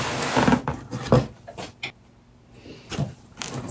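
Flaps of an old cardboard box being pulled open and handled: a scraping rustle at first, a few dull knocks, then a short pause and more light knocks near the end.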